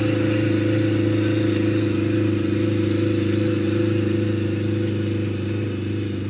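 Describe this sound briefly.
Frazier Agri-Buggy self-propelled crop sprayer running across the field while spraying.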